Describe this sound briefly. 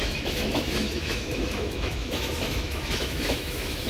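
Train running along the track, its wheels clicking over the rail joints.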